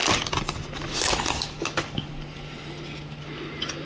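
Foil wrapper of a 2021 Panini Diamond Kings card pack crinkling as it is torn open, loudest right at the start. A few faint rustles and ticks follow about a second in as the cards are handled.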